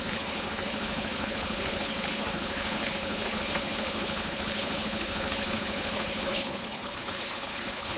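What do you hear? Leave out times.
Oliver 770 industrial tractor's six-cylinder diesel engine running steadily just after starting, with air being purged from its freshly reconnected fuel line; it runs evenly without stumbling, showing there was little air in the line.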